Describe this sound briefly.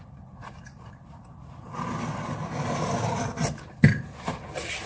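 Carpet tiles being handled and pressed onto wooden stair treads.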